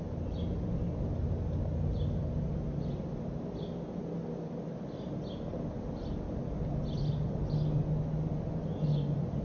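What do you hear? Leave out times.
A low, steady mechanical rumble like an engine running, swelling and fading in level, with small birds chirping in short notes throughout.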